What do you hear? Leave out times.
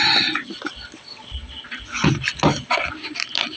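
A few sharp clicks and knocks, scattered and irregular.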